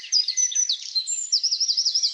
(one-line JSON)
{"title": "Rue de la Longeville, Hucqueliers, France - Hucqueliers - Oiseaux du matin", "date": "2019-05-26 05:30:00", "description": "Hucqueliers (Pas-de-Calais)\nAmbiance printanière du matin", "latitude": "50.57", "longitude": "1.92", "altitude": "119", "timezone": "Europe/Paris"}